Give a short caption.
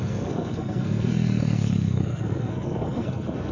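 Motorcycle engine running steadily at road speed, with wind rushing over the microphone.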